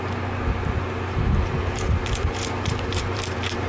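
Micro screwdriver backing a tiny screw out of a compact camera's lens and CCD assembly, giving a quick run of light ticks, about six a second, from a little under one and a half seconds in. A faint steady hum lies underneath.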